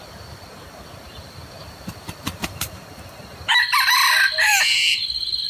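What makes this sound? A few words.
rooster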